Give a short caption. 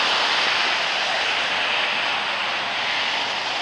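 A steady rushing noise with no distinct tones or knocks.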